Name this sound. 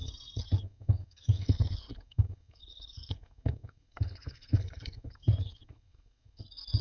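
barn owl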